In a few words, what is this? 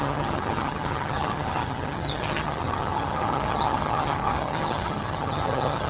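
paintbrush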